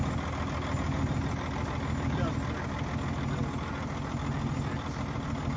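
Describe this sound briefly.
Paccar MX13 inline-six diesel in an emissions-deleted Peterbilt 386, idling steadily close to the open engine bay.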